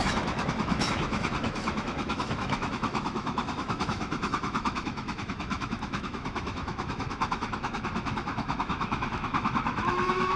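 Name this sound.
train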